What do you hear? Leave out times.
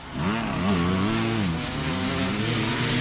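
Youth dirt bike engines revving as several bikes ride past in turn.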